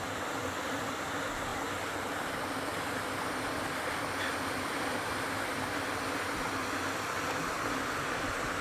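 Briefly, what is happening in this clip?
Steady rushing wind noise on the microphone of a bicycle-mounted camera climbing a steep mountain road, with a faint steady hum underneath.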